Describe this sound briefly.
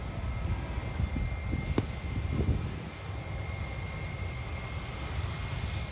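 Steady rumble and hiss of an Airbus A320-family airliner's jet engines as it rolls along the runway and taxis.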